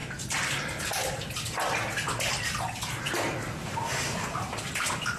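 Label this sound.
footsteps in water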